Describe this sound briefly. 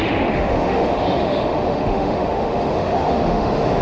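Steady wash of surf breaking on a sandy beach, with wind rumbling on the microphone.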